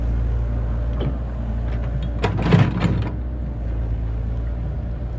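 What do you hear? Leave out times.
Komatsu PC78US hydraulic excavator's diesel engine running steadily under working load.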